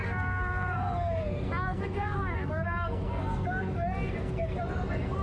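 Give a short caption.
Steady drone of a small propeller plane's engine heard inside its cabin, with voices talking over it.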